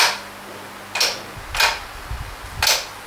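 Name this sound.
ticking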